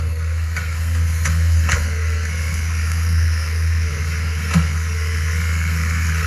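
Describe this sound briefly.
Hitachi ZX48U mini excavator's diesel engine running steadily as it digs and swings, with sharp metal clanks and knocks from the bucket and arm.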